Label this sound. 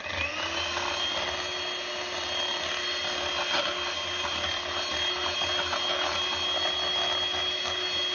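hand mixer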